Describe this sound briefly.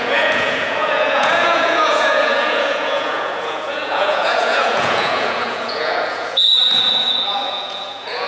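Basketball bouncing on a wooden gym floor during play, with voices echoing in a large hall.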